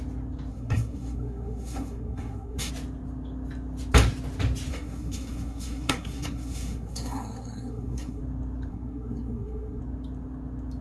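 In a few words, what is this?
electric mixer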